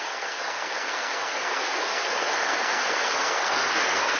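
Small creek running over rocks and riffles: a steady rush of water that grows gradually louder.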